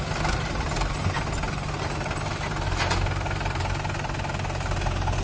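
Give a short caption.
Mahindra 575 DI tractor's four-cylinder diesel engine running steadily with a knocking diesel clatter as the tractor moves at low speed.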